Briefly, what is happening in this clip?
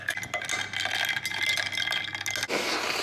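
A plastic bag rustling as a hand rummages in it.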